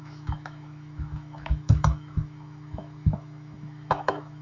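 Irregular clicks and taps on a laptop, about a dozen in under five seconds, over a steady low electrical hum.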